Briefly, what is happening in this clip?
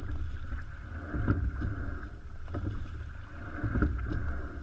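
Racing single scull under steady-state rowing: water rushing along the hull over a low rumble.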